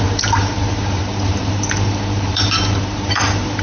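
A metal spoon clinking several times against a ceramic plate while stirring a thin flour batter, over a faint steady hum.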